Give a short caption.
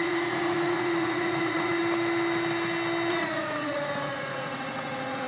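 Walita RI3109 stand mixer's motor whining steadily as its twin beaters mix flour into carrot cake batter.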